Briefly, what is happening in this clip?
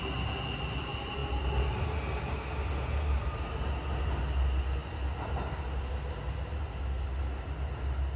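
R160 New York City subway train pulling out.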